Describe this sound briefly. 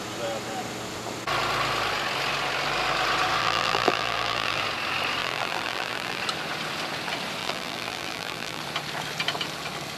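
Vehicle engine idling steadily.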